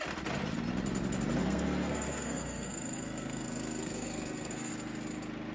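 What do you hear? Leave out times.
Harbor Freight Predator 3500 inverter generator's single-cylinder engine starting.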